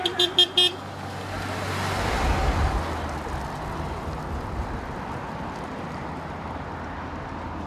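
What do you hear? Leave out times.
Small car's engine running as it pulls away.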